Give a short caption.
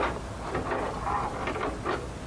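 Flat steel kebab skewers clinking and scraping against the metal rim of a charcoal grill as they are handled and laid across it.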